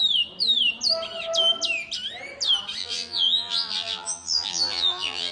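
Male great-billed seed finch (bicudo) singing in a long unbroken phrase: a rapid string of clear whistled notes, several a second, most of them sliding down in pitch.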